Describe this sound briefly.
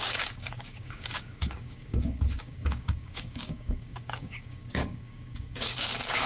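Paper handled in a gluebooking session.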